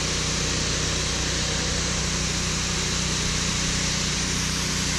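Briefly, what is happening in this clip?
Petrol-engine pressure washer running steadily while its 40-degree nozzle sprays a jet of water, rinsing snow foam off a car.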